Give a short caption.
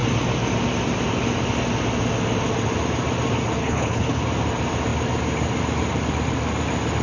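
Diesel-electric locomotive hauling a passenger train, running close by with a steady, loud engine drone and throb.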